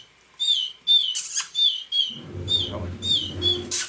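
Canary chick giving a rapid series of short, high begging cheeps, about two or three a second, each dipping in pitch, as it is hand-fed rearing food from a toothpick.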